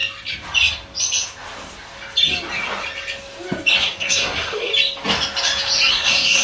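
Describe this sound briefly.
Budgerigars chattering: a continuous run of short, scratchy warbles and chirps, with a few sharp clicks mixed in.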